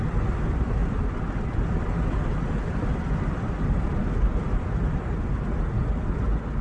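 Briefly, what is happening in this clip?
Steady road and engine noise heard inside an SUV's cabin while driving, a low rumble of tyres and engine.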